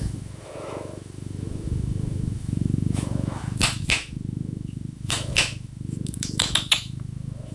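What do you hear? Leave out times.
A seal-point cat purring right against the microphone, a steady low rumble that swells and fades with each breath.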